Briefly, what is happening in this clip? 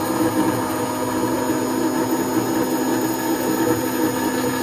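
A 2.2 kW CNC router spindle running.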